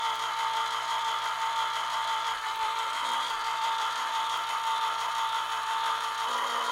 Sound effects > Objects / House appliances
Electric Can Opener 01
Here I placed a Zoom H4N multitrack recorder next to an electric can opener on top of my kitchen counter. I then plugged the household appliance into the wall and opened a can of peas. What you hear in this upload are the resulting sounds.
crunching, turning